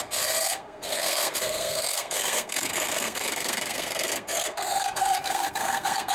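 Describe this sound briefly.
A lathe turning tool cutting a spinning wooden vase blank: a loud, steady scraping in quick, even pulses.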